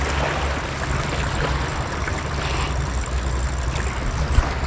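Steady low rumble under an even wash of water and wind noise, with one sharp knock near the end.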